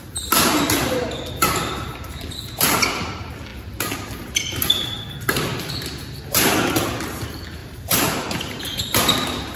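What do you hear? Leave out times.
Badminton rackets striking a shuttlecock in a doubles rally.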